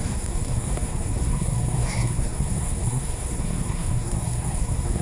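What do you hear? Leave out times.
A steady, high insect chorus over a low, steady rumble.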